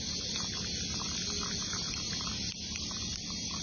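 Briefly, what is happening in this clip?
A thin jet of water hissing steadily as it sprays out of a needle puncture in a water-filled rubber balloon, with a few light ticks and patters.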